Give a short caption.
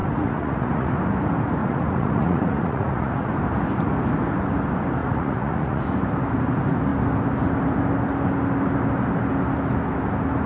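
Steady outdoor ambience.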